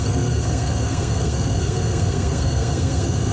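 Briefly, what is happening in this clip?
Furnace burners firing steadily: a constant low rushing rumble with faint steady tones above it, unchanging throughout.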